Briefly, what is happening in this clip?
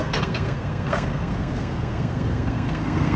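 Steady low hum of street traffic.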